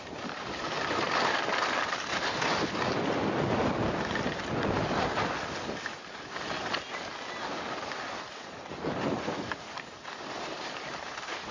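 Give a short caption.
Skis scraping and carving across snow through a series of turns, each turn a swell of hiss, with wind buffeting the microphone.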